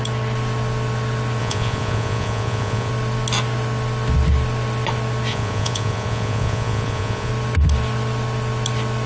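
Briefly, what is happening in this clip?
Irregular clicks of a computer mouse and keyboard, a few at a time with pauses between, some with a dull thump, over a steady electrical hum.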